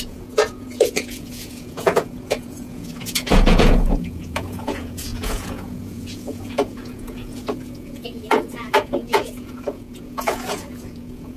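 Metal spoon clinking and scraping against an enamel pot while stirring broth, a scatter of sharp clicks with one louder clatter about three and a half seconds in, over a steady low hum.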